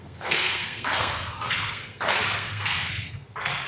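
A person walking away: about six soft, swishing scuffs of footsteps, one every half second or so.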